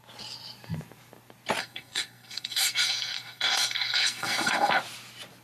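Paper pages of a paperback picture book rustling and crinkling as they are handled and turned, with a few sharp crackles.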